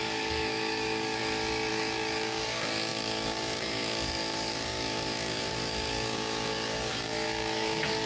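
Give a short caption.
Electric dog grooming clippers running steadily with a constant hum, its pitch shifting slightly a few times, with a few faint clicks.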